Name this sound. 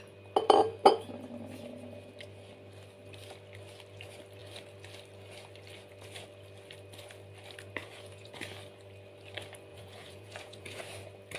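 spoon stirring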